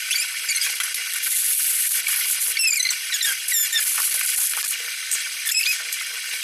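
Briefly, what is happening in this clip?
Many short, rapid, high-pitched chirps and squeaks over a thin hiss.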